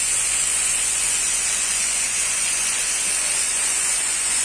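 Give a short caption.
Paint-spraying rig hissing steadily, a high unbroken hiss, with a steady low hum of its motor underneath.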